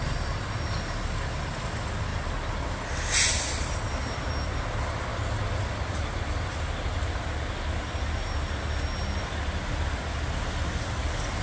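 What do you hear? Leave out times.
Heavy diesel truck engines running with a steady low rumble, broken by about four short air-brake hisses.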